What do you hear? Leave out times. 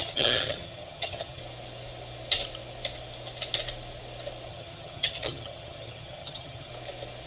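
Typing on a computer keyboard: irregular runs of keystroke clicks.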